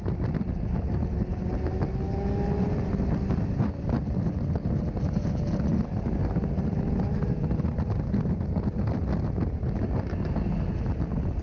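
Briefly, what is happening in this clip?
Honda CB1300's inline-four engine at speed, heard from on board, its pitch rising again and again as it pulls through the gears, under heavy wind buffeting on the microphone.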